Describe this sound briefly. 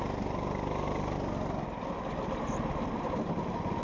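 Go-kart's small engine running steadily under throttle, heard from on board the kart, with its pitch rising and falling a little as it is driven round the track.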